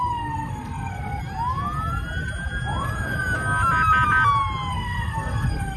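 Several emergency-vehicle sirens wailing at once, their pitches rising and falling out of step with one another, over a low steady rumble of distant city noise.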